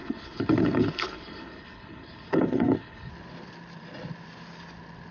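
Knocks and clatter from the Ninja Sizzle griddle plate being handled in a plastic tub of soapy water: a short cluster of knocks about half a second in, then two sharp knocks close together a little before the middle.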